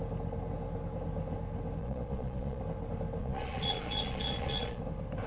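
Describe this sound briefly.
A Silent Partner Smart tennis ball machine hums steadily.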